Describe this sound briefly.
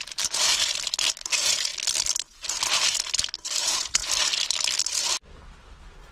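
River snails in their shells being mixed by hand with chili paste in a metal bowl.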